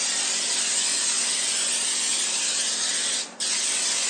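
Aerosol cooking spray hissing steadily onto a metal sheet pan, with a short break about three and a half seconds in before the spray resumes.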